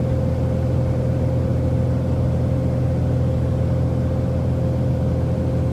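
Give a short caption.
Small private propeller plane's engine and propeller droning steadily in cruise, heard inside the cabin: a loud, even hum with a constant low pitch.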